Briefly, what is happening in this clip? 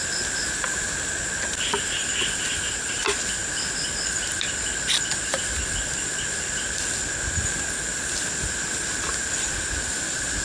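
Forest insects, crickets among them, trilling steadily at two pitches, one high and one very high.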